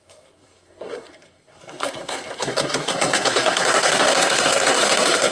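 Domestic sewing machine stitching elastic onto a cloth waistband: after a couple of faint clicks it starts about one and a half seconds in, picks up to a fast, even clatter of stitches, and stops abruptly just before the end.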